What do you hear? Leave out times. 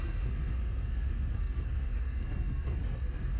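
Wind buffeting the microphone over the steady rumble of a motorcycle riding at highway speed.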